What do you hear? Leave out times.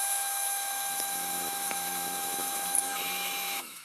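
Milling machine spindle driving an annular cutter through steel plate: a steady mechanical whine with cutting noise and a few sharp ticks.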